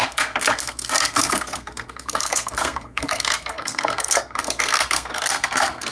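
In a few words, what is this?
plastic packaging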